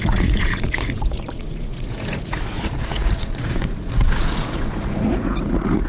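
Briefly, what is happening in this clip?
Water poured and trickling onto kitchen sponges in a plastic tub.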